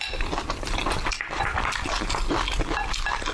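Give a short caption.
Close-miked eating of fatty braised pork and rice: continuous wet chewing and smacking, with utensils clinking against a bowl.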